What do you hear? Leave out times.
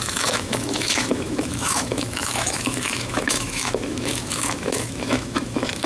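Close-miked biting and chewing of crispy-coated garlic fried chicken: a dense run of crackling crunches, uneven in rhythm.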